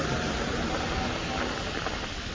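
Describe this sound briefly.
Steady rain falling on a wet street.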